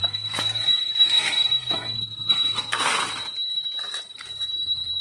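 Knife blade scraping and digging into dry soil and leaf litter in several short scrapes. A steady high-pitched whine runs throughout.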